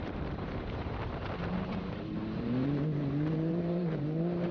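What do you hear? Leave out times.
Can-Am Maverick X3 Turbo RR's turbocharged three-cylinder engine heard onboard, revving up and down again and again as the throttle is worked hard off-road.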